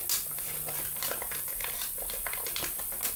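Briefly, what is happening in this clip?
A sheet of origami paper being folded by hand along its creases: scattered crisp crackles and ticks as the paper bends and creases.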